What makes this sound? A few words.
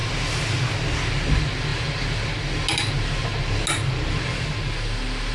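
knife on plate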